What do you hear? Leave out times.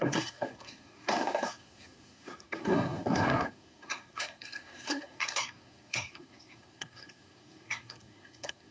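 Small plastic toy train being taken apart by hand with a screwdriver: scattered clicks, taps and scrapes of screws and plastic parts.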